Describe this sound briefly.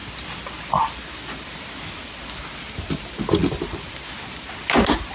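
Irregular light taps, knocks and short scrapes of a marker pen against a paper note hanging on a door.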